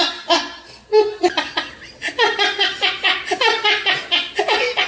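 A woman laughing hard: a few short bursts at first, then from about two seconds in a fast run of belly-laugh pulses, about five a second.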